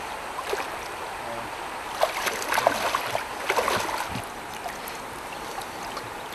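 Shallow river running steadily, with a couple of seconds of splashing and sloshing near the middle as a wading angler steps through the water and handles a landing net.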